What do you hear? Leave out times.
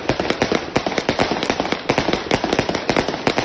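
A 100-shot consumer fireworks battery (Lonestar LS-F2-100-05, gold brocade with strobes) firing shot after shot in a rapid, uneven stream of sharp launch thumps and bursting bangs.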